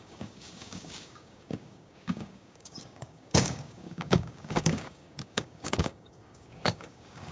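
Irregular clicks, knocks and clacks of a metal-cornered case being pulled out and opened, its latches and fittings rattling. The loudest knocks come in a cluster a few seconds in and again near the end.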